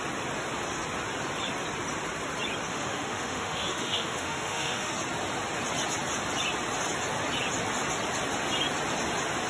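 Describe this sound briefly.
Steady heavy rain.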